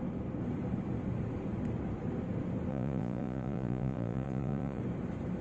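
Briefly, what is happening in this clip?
Steady in-cabin driving noise from a car on the road: a low, even rumble of engine and tyres.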